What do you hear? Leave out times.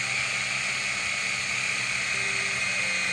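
KitchenAid mini food chopper starting up and running with a steady high motor whine as it blends butter, sugar, egg and flour.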